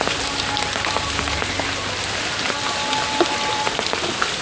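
Rain falling on wet ground: a steady hiss with many scattered sharp drop ticks.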